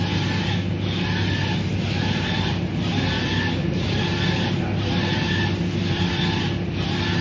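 UV flatbed printer printing, its print-head carriage shuttling back and forth about once a second. Each pass brings a whine that swells and fades, with a brief dip as the carriage turns, over a steady low hum.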